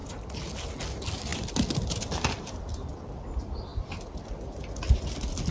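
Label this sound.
taps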